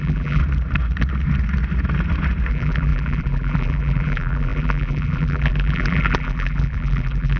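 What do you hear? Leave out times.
Skis running over packed snow, heard as a steady low rumble and hiss with wind buffeting, picked up through a camera mounted on the ski boot.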